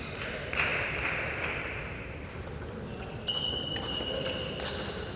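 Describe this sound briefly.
Table tennis ball being played in a rally: scattered sharp clicks of the celluloid-type plastic ball striking bats and the table.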